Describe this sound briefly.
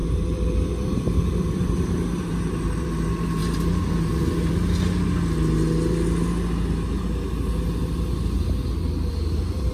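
Heavy diesel machinery, an excavator and dump trucks, running steadily with a low engine hum.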